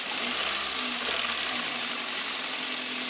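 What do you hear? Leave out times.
Toyota 1ZZ-FE 1.8-litre four-cylinder engine idling with a knock from worn connecting rod bearings.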